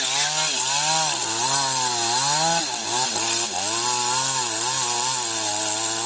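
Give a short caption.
Two-stroke chainsaw sawing through the thick trunk of a large tree, its engine pitch rising and falling over and over as the chain bites under load and frees again.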